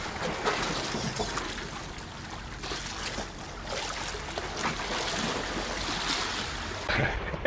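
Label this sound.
sea waves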